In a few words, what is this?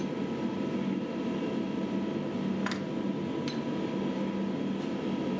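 power hammer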